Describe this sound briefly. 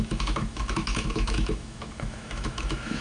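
Typing on a computer keyboard.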